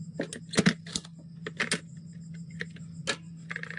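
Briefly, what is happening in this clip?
Spring-loaded desoldering pump snapping as solder is sucked off the shorted MOSFET's pins on the induction cooker's circuit board: a dozen or so sharp clicks at irregular intervals. Under them runs a steady low hum and the high trill of crickets.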